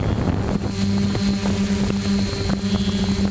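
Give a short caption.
Multirotor drone's motors and propellers humming steadily, heard from the drone itself, with wind noise on the microphone.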